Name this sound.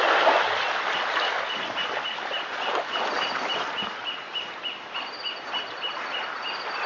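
birds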